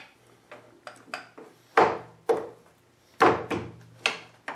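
Cast-iron compound rest of a South Bend lathe knocking and clunking against its base as it is set in place by hand: a string of sharp metal knocks, the loudest about two and three and a half seconds in.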